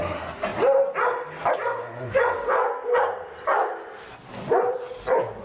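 Large dogs barking at play, about a dozen sharp barks at uneven intervals.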